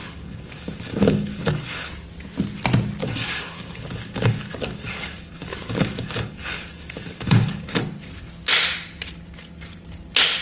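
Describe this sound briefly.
Rubber-gloved hands squeezing and crumbling dry, powder-caked sponges, an irregular crunching and crumbling with a few sharp cracks.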